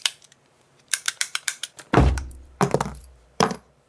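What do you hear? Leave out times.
Packaging being handled and opened: crinkling and tearing in irregular stretches.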